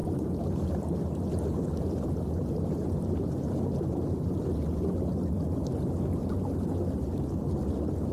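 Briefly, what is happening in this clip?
Steady low underwater ambient noise from the sea around a reef, picked up through an underwater camera housing, with a few faint ticks.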